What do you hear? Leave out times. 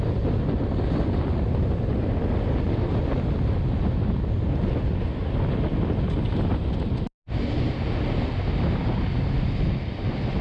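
Durg Humsafar Express passenger train running at speed, heard from on board: a steady rumble of wheels on rail with wind buffeting the microphone.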